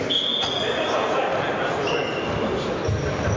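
Indoor futsal game in a large, echoing sports hall: a steady din of players' shouts and spectators' voices, with several short high squeaks of shoes on the court floor.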